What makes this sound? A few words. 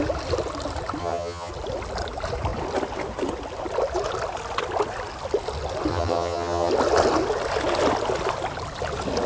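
water lapping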